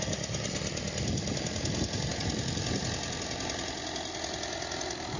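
Vintage Ford N-series tractor's four-cylinder flathead engine running steadily, with a rapid, even putter.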